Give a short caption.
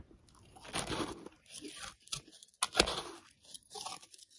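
Close-up crunching and chewing of a mouthful of combined freezer frost and humidifier frost, a long run of crisp, irregular crunches that come in thick clusters.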